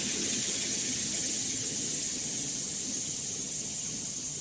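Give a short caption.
A sled dragged over snow with a steady hiss.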